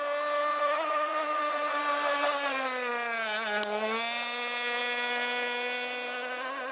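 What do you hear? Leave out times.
Radio-controlled racing hot rod boat running flat out, its motor giving a steady high-pitched note.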